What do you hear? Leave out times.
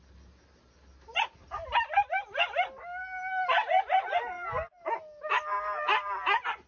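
Siberian husky howling and yipping in a string of wavering, rising and falling calls.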